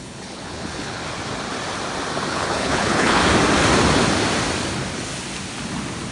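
Ocean surf at the shoreline: a wave builds, breaks with a crash about three and a half seconds in, then washes out into a fading hiss.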